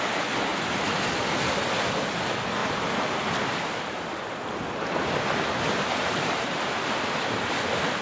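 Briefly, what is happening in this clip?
Small surf breaking and washing up a sandy beach.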